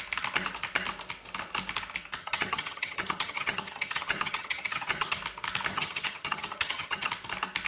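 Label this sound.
mechanical keyboard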